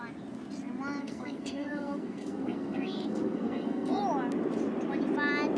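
A steady low engine rumble, like a passing vehicle, growing gradually louder, with short high-pitched voice sounds over it.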